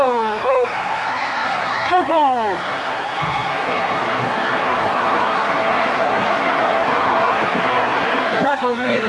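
Stadium crowd cheering steadily at a long gain in a college football game, with a man's voice heard briefly at the start and again about one and a half seconds in.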